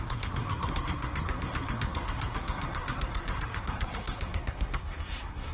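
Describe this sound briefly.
Small fishing boat's engine running steadily with a fast, even throb, with a few brief rushes of noise over it.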